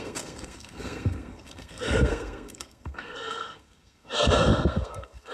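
A person breathing out heavily: two sighing exhales, a softer one about two seconds in and a louder one about four and a half seconds in.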